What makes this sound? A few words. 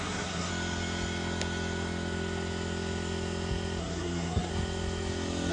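engine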